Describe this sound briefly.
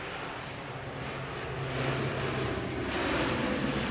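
Airbus A400M Atlas climbing out under the power of its four Europrop TP400 turboprops: a loud propeller drone over a broad roar that grows louder.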